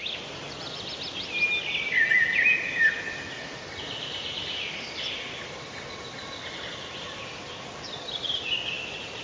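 Small songbirds chirping and singing in high, quick, sliding phrases, loudest between about one and a half and three seconds in and again near the end, over a steady outdoor hiss.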